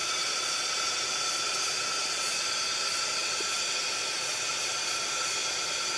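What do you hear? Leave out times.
Steady hiss of a chrome pressure lantern's burner.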